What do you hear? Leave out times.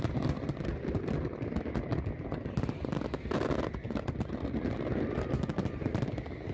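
Aerial firework shells bursting continuously, many overlapping bangs with the crackle of their stars over a steady rumble, with no pause.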